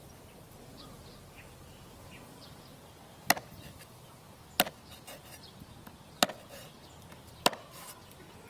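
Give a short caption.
Meat cleaver chopping skinned frogs into pieces on a wooden cutting board.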